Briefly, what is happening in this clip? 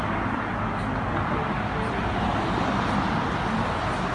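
Road traffic: cars passing on a multi-lane road, their tyre and engine noise swelling and fading as each goes by, over a steady low hum.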